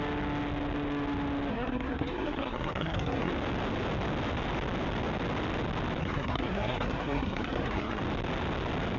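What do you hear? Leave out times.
Onboard audio from a NexStar RC plane in flight: loud, distorted wind rush on the microphone mixed with the buzz of the plane's motor.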